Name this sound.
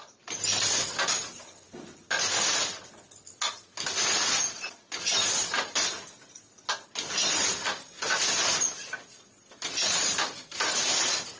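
handloom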